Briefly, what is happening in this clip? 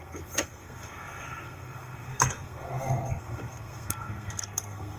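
Scattered light clicks and taps of plastic air-intake parts and clips being handled by hand, over a low steady background hum.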